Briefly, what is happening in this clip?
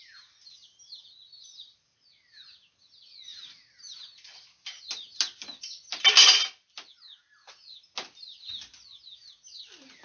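Small birds chirping faintly and continuously, many short, quick falling chirps.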